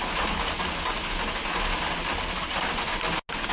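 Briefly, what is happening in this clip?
Steady, heavy rain falling, a dense even sound of countless drops.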